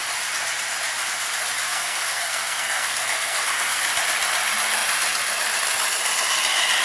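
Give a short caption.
HO scale model train, a small steam locomotive pulling passenger cars, running along its track with a steady mechanical running noise.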